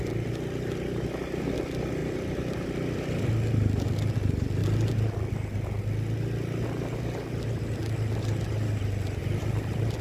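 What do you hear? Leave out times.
Vehicle engine running steadily while driving over a rutted dirt road, with occasional knocks and rattles from the bumps.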